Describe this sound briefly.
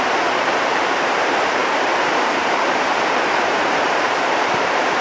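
Fast-running river water rushing over rocks below falls: a steady rushing noise.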